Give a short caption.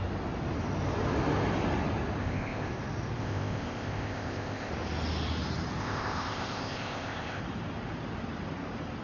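A heavy road vehicle running close by.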